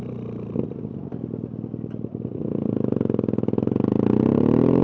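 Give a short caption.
BMW R nineT Urban GS's air/oil-cooled boxer twin on its stock exhaust, heard from the rider's position.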